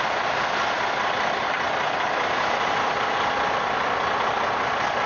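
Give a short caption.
A heavy engine idling steadily, a constant rumble with a faint steady whine over it.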